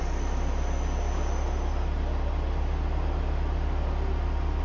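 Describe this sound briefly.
Nakamura TMC-18 CNC lathe running a program.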